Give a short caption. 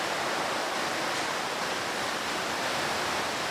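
Spray jets in a car factory's paint-shop line making a steady, loud rushing hiss as they spray bare steel car body shells.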